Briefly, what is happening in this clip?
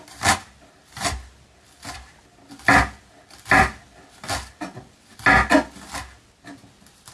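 Large kitchen knife finely dicing an onion (brunoise) on a plastic cutting board.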